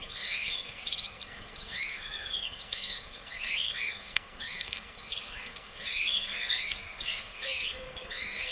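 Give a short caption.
Small birds chirping and singing throughout, many quick rising and falling notes overlapping, faint, with a few lower calls now and then.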